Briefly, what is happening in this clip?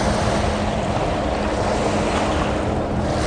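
Small river waves washing onto the shore, with wind buffeting the microphone. Under them runs a steady low drone from passing ships' engines.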